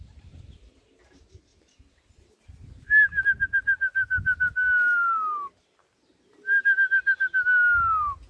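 A whistle blown twice, each time a fast trill that settles into a long note sliding down in pitch: a pigeon fancier's whistle calling racing pigeons down to the loft. A low thump comes near the end.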